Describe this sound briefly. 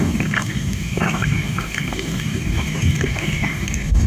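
Muffled sound of water moving around a submerged phone: irregular low sloshing and rumbling, with scattered clicks and knocks and a few louder surges.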